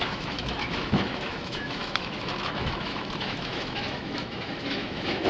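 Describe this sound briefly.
Thin plastic grocery bags crinkling and rustling in a shopping cart as it is pushed along, with the cart's wire basket and wheels rattling, all picked up close by a chest-worn body camera. A dense, continuous crackle with many small clicks.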